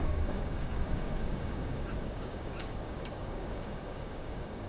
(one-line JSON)
{"title": "quarry, Marušići, Croatia - void voices - stony chambers of exploitation - reflector", "date": "2012-09-10 14:15:00", "description": "broken reflector moved by wind, hitting metal column", "latitude": "45.41", "longitude": "13.74", "altitude": "269", "timezone": "Europe/Zagreb"}